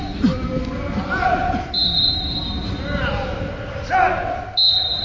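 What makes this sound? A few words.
whistle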